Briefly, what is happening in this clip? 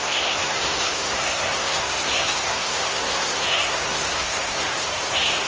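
Steady rain falling, an even hiss.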